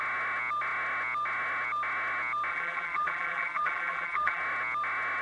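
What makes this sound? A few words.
buzz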